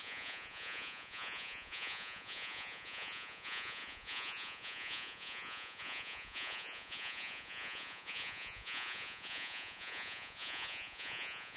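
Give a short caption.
A pick-and-pick 4×4 drop-box shuttle power loom running.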